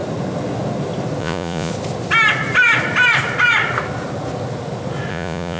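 Crow cawing four times in quick succession, a little over two seconds in.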